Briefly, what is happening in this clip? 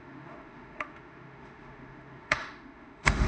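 A hammer whacking a steel punch, held in vise grips, into the center-punch marks on the steel ball-joint rivets of a control arm: a few light taps.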